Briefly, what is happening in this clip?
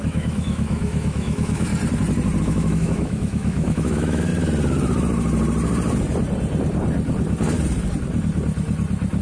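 Kawasaki Ninja 650R's parallel-twin engine running steadily at low revs as the bike creeps along at walking pace, with a few short knocks.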